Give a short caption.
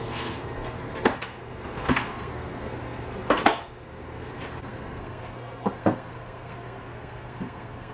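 Scattered, irregular clicks and knocks of a hand tool against the metal and plastic parts of a Tesla Model S door, as its door handle is adjusted and the handle's mounting screws are snugged down, over a steady low hum.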